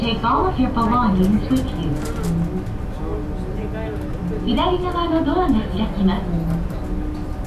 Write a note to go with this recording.
in the airports departure duty free zone, then entering and driving with the internal gate shuttle train, international city scapes - social ambiences and topographic field recordings